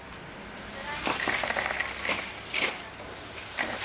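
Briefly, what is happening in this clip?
Crushed ice poured from a sack into a plastic cooler box.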